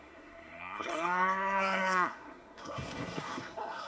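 A cow mooing: one long, loud moo beginning about a second in and lasting just over a second.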